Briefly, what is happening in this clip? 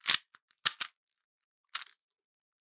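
A Rubik's Cube being twisted by hand.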